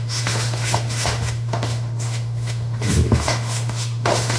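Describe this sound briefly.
Flour and milk being stirred and worked in a stainless steel bowl: a quick run of short scraping and rubbing strokes against the metal, over a steady low hum. It is the flour being mixed into the yeast and milk to start the bread dough.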